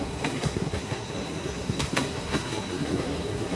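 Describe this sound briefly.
Passenger train running along the track, heard from aboard: a steady rumble of the wheels with an irregular clatter over the rail joints.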